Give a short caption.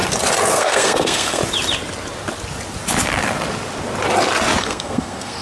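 Rustling and crinkling of a deflated inflatable canoe's PVC hull and nylon fabric cover being handled, in a few bursts.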